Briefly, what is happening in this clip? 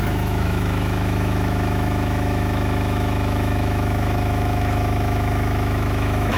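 Mud Hog hydraulic mortar mixer's engine running steadily.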